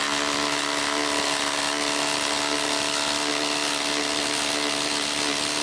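DeWalt XR (DCF887) quarter-inch impact driver running continuously under load, its hammer mechanism impacting at a steady, unchanging rate as it backs a long fastener out of a log.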